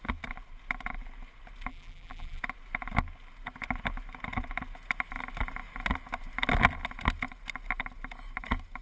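Rapid, irregular clattering of a GoPro HD camera mount rattling on a mountain bike bouncing down a rough trail, over a low rumble of tyres on dirt. The clatter gets heavier about six seconds in.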